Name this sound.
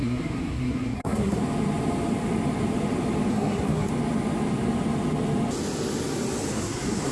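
engine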